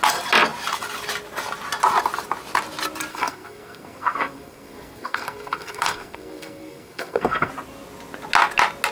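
AA batteries being fitted into the plastic battery compartment of a small toy-style FM radio: scattered clicks, clinks and rattles of the metal cells against the spring contacts and plastic housing, with a few sharper clicks near the end.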